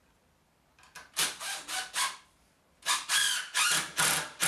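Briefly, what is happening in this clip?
Cordless impact driver driving screws into timber, in two runs of short bursts.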